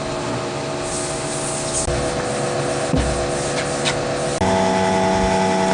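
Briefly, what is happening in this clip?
A small power tool running in spells, each at a steady whine of a different pitch, with clicking and scraping in between.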